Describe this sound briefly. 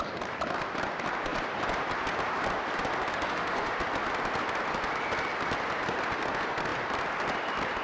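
A large audience applauding in a hall, a dense, steady mass of clapping.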